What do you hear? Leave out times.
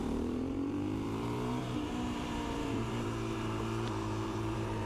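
Husqvarna FE 350 single-cylinder four-stroke enduro motorcycle engine under way.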